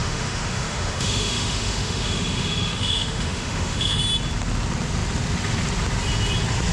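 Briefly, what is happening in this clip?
Steady road traffic on a wet road: vehicle engines rumbling and tyres hissing over the water.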